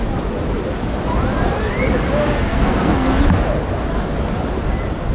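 Busy beach ambience: a steady hiss of wind and surf with faint, distant voices of people on the beach and in the water.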